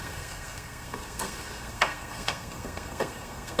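A handful of light, sharp clicks and taps from a tent's hooks and fabric being worked at the wheel arch, spaced irregularly about half a second to a second apart, the loudest near the end, over a low steady room hum.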